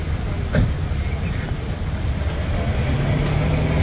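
Traffic noise from a jam of stationary vehicles: a steady low rumble of idling engines, with a short knock a little under a second in. Over the last second one nearby engine's idling hum comes through more clearly.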